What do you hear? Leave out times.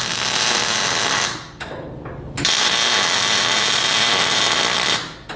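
Wire-feed (MIG) welding arc crackling steadily as the top halves of steel hinges are welded to a crossbeam.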